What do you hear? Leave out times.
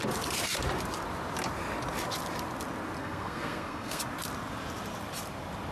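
Steady outdoor background noise with a few light knocks and clicks.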